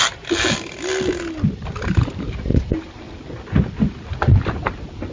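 Rod-and-reel fight with a hooked fish: a short burst of rushing noise at the start, then irregular clicks and knocks of the reel and tackle as the angler pumps the rod and reels.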